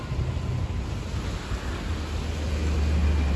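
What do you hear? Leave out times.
Street traffic on a wet road: a red double-decker bus passes close by.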